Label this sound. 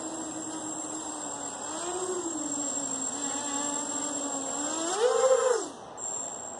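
quadcopter drone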